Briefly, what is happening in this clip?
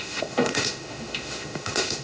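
Tarot cards dealt one at a time onto a wooden tabletop, landing with light taps and clicks.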